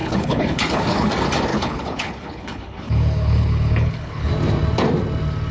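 Heavy diesel machinery running: first a tractor with scattered knocks and crunches, then, after an abrupt change about three seconds in, the louder, deeper steady run of a JCB 3DX backhoe loader's engine. A sharp knock near the end fits a clump of cow dung dropping from the bucket into the trailer.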